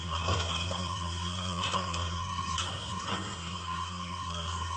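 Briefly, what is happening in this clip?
Komatsu PC210 hydraulic excavator running, its diesel engine giving a steady low hum.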